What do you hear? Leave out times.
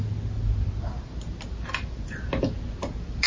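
Ice cubes in a tall glass clinking and crackling as dark syrup is poured over them from a glass bottle.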